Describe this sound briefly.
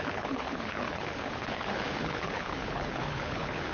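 Heavy rain pouring steadily onto rocks and the water of a sea lion pool, an even hiss with no breaks.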